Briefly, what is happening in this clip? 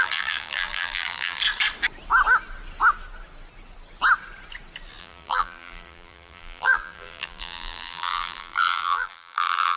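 Animal calls: repeated short, sharp calls.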